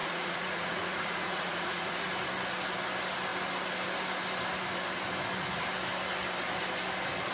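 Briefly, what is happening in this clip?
Boatyard travel lift's engine running steadily with a constant hum while it lowers a sailboat hanging in its slings.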